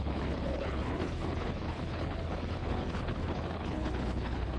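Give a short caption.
Motorcycle engine running steadily while riding.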